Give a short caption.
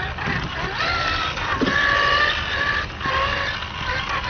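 Electric scale RC crawler's motor and gear drive whining, the pitch rising and falling with the throttle.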